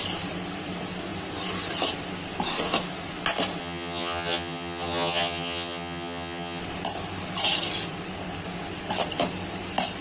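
Spatula stirring and scraping a thick broad bean masala around a non-stick kadai, in irregular strokes, with a steady high whine behind.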